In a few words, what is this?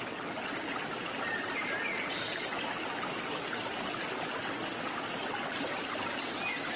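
stream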